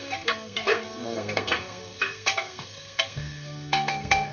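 A metal ladle stirs mixed vegetables frying in an aluminium pressure cooker, scraping and knocking against the pot about two or three times a second over a light sizzle.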